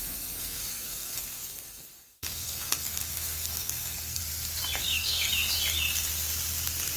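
Thin-cut pork chops sizzling on a Lodge cast iron charcoal grill. The sizzle fades and cuts off about two seconds in, then comes back steady.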